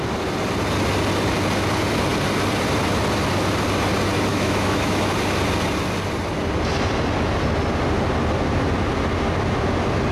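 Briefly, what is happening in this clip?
Diesel engine of a Grand Central HST Class 43 power car running, a steady deep drone.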